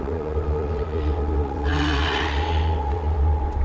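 A deep, steady rumbling drone with a few held tones underneath, and a person's loud breathy sigh falling in pitch a little past the middle.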